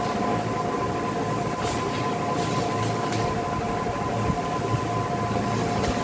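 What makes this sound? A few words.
hum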